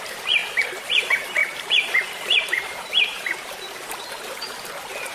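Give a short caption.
River water flowing steadily, with a bird calling over it in three bursts of short, evenly spaced high chirps; the longest burst is a quick run of about ten notes.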